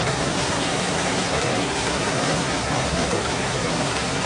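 Light aircraft's engine and propeller running steadily in level flight, heard from inside the cockpit as an even low hum with airflow noise.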